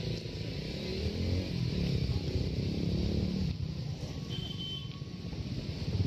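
Steady rumble of a passenger train running away down the track, wheels on the rails, with an even hiss over it. A short high tone sounds about two-thirds of the way in.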